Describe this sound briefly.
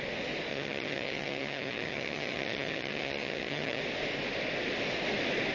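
Waterfall.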